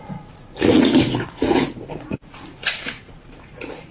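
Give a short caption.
Close-up eating sounds: a man biting into and chewing a rolled flatbread wrap, in several short rasping bursts.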